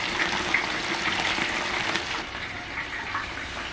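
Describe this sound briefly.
Battered fish pieces deep-frying in hot oil in a large wok.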